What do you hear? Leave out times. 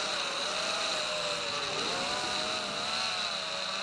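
Racing quadcopter's four Racerstar BR2307S 2500KV brushless motors spinning DalProp Cyclone T5045C props, a buzzing whine that rises and falls in pitch with each throttle punch and chop through the turns. A constant high-pitched tone runs beneath it.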